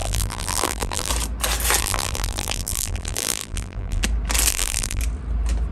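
Hands opening a small cardboard blind box and tearing open the foil bag inside: irregular rustling, crinkling and tearing, with one sharp snap about three seconds in.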